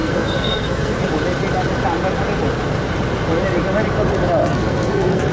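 Indistinct voices of several people talking at once, over a steady low rumble of outdoor background noise.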